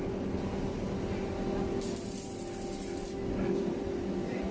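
A steady low mechanical hum, with a short burst of hiss about one and a half seconds in.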